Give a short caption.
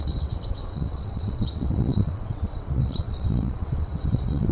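Olive-backed (yellow-bellied) sunbird calling.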